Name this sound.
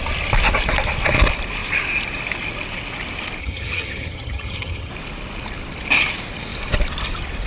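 water splash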